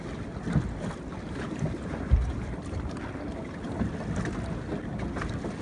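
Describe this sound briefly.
Wind buffeting the microphone over water lapping against a small boat's hull on open sea, a steady low rush with a few brief louder bumps.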